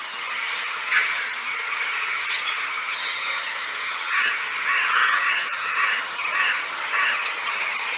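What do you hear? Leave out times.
Crows cawing repeatedly over a steady background of other birds chirping.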